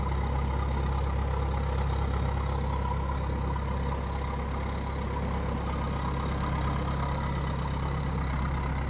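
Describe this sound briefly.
Bomag 815-2 asphalt paver's Cummins four-cylinder diesel engine idling steadily.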